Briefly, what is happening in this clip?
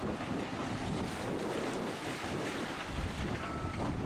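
Diesel wheel loaders and dump trucks working heavy, as rock and dirt tip from a raised dump-truck bed and a loader blade pushes the piles, with a few sharp knocks.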